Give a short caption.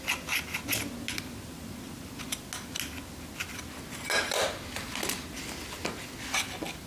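Scattered light metallic clicks and taps of thin sheet-metal pieces and a steel vernier caliper being handled and set down on a leather-covered work surface.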